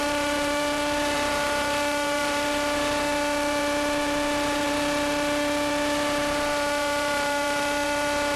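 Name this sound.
RC helicopter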